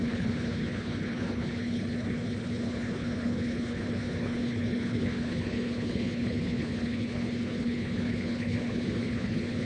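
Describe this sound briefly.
Engine of firefighting equipment running steadily: a loud, constant drone with a single unchanging hum.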